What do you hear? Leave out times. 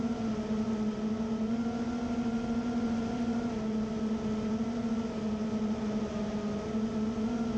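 FPV racing quadcopter's motors and propellers humming at a steady pitch.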